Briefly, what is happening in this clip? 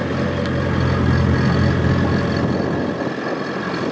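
Rice combine harvester's engine running steadily while the machine creeps slowly up onto a narrow bridge.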